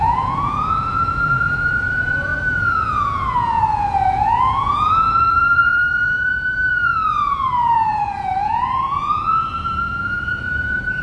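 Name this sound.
siren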